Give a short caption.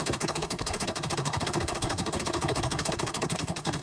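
Antique treadle sewing machine stitching quickly, the needle going in a rapid, even run of strokes as it fills in embroidery.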